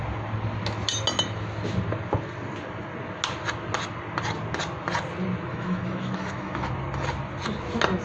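A spoon clinking and scraping against a glass bowl while scooping through mashed potato, a scattered run of light taps and clicks over a low steady hum.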